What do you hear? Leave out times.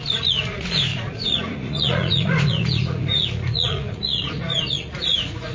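Chickens calling in the background.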